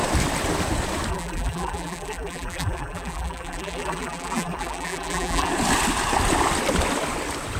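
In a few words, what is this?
sea waves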